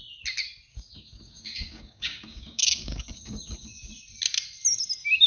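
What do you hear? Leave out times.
Brown-chested jungle flycatchers singing: many quick, varied high whistled phrases, with a few sharp taps in between.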